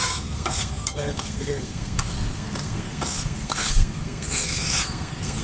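Flat metal spatula scraping across a flat griddle in several short, uneven strokes, gathering a frying egg-and-okra mixture, with a light sizzle underneath.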